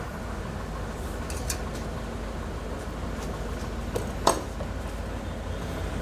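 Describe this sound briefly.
Steady low rumble of background noise.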